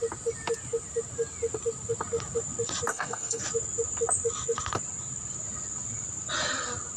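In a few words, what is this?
cricket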